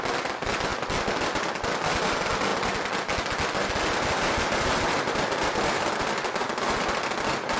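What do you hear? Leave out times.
A 100,000-shot firecracker string going off on the ground.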